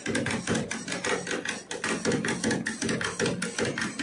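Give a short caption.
Hand feed pump on a model steam boiler being worked to pump water into the boiler.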